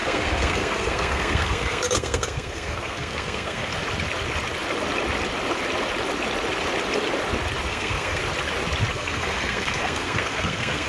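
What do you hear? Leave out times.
River water flowing steadily.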